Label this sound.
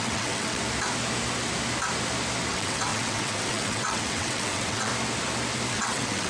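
ticking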